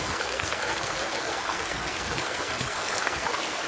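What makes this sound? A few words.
jet engine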